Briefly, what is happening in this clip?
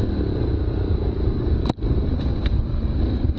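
Polaris Sportsman ATV engine running hard, revving up and down as the quad is ridden over a rough forest trail. Knocks and rattles from the machine jolting over bumps.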